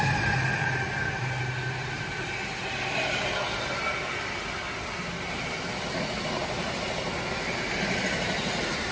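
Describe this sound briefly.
Intermodal container freight train running through the station: a steady rumble of wagon wheels on the rails.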